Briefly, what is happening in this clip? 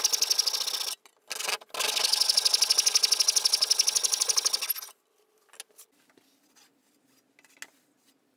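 Hand-sawing softwood with a restored back saw (tenon saw) with freshly re-cut teeth.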